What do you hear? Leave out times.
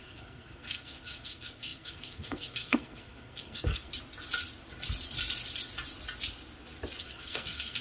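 A kitten batting at a feather toy on a metal wire spring.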